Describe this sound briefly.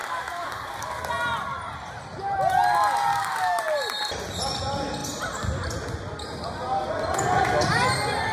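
Basketball game play on a hardwood gym court: sneakers squeaking in many short rising-and-falling chirps, the ball bouncing, and spectators' voices in the background.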